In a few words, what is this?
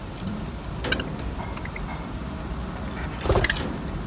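budgerigar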